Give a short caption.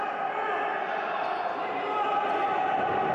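Voices shouting and calling, echoing in a large sports hall.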